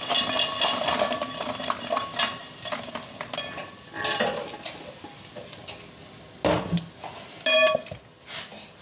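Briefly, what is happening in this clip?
Stainless steel pot handled with clinks and knocks as popped popcorn is poured from it into a glass bowl, the popcorn rustling as it slides out.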